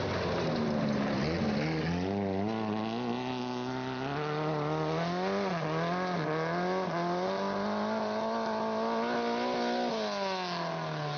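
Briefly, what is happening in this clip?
Rally car engine revving hard on a loose gravel stage, its pitch climbing and dropping repeatedly through gear changes and throttle lifts.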